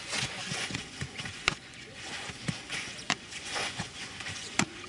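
A football smacking into a goalkeeper's gloves as he catches throws, several sharp smacks about a second apart, with softer thuds of his body moving on the artificial turf between them.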